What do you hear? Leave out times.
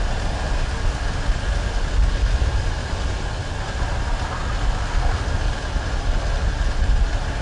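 Outdoor wind rumbling and buffeting on the microphone, an uneven low rumble that swells and eases throughout, with no distinct events.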